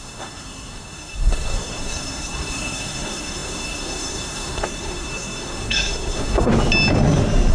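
Electric train's passenger doors at a station stop: a warning beeper sounds three times, about a second apart, while the doors slide and clatter open over the last two seconds.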